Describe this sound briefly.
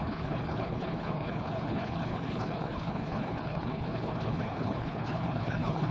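Scania L94UB Wright Solar bus heard from inside the saloon.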